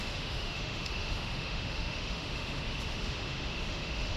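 Steady rumbling engine noise with a faint high whine.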